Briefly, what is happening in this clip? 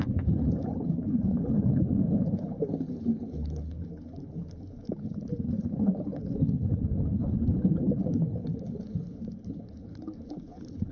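Scuba diver's regulator breathing underwater.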